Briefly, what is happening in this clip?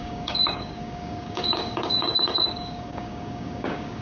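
Instant Pot electric pressure cooker's control panel beeping as its buttons are pressed: several short high beeps with the clicks of the keys.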